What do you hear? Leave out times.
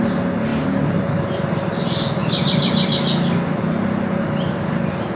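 Rainforest ambience: a steady high insect drone over a low rumble.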